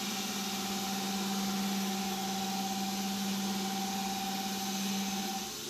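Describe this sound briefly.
Belt grinder running with a steady, loud whine while the edge of a forged steel axe head is ground on the belt.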